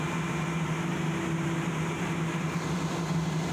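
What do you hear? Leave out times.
Steady, loud drone of running machinery in a ship's engine room, a constant low hum with an even pitch and no change in speed.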